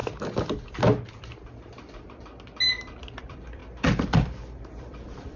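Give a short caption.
Handling noise of a cardboard parcel being carried and moved about: scattered knocks and thumps.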